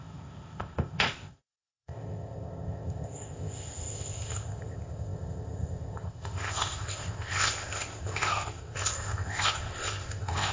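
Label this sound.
spoon stirring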